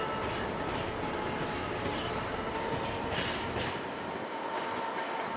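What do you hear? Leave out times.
Class 66 diesel-electric locomotive passing with its two-stroke diesel engine running, joined by steady, high-pitched wheel squeal from the rails.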